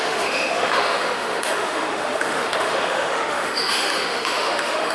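Table tennis balls clicking off bats and tables, irregular sharp ticks from the near table and others in play, over the background noise of a busy sports hall. A short high squeak comes about four seconds in.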